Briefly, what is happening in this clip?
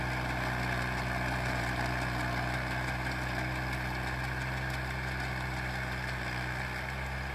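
Small compact tractor's engine running steadily under load as it pulls a rotary tiller through the soil.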